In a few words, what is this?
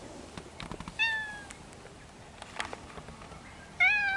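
cat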